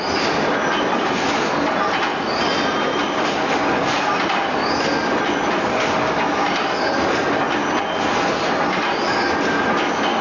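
Automatic billet feeder of an induction forging line running: metal billets clattering and knocking against each other and the steel hopper, over a steady machine din, with a short high squeal every couple of seconds.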